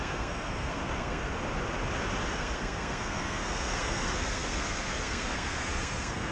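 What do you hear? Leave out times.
Steady rush of wind buffeting a microphone mounted on the bonnet of a car driving along a gravel road, mixed with tyre noise on the gravel.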